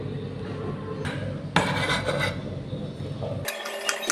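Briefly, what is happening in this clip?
Soft rubbing and rustling.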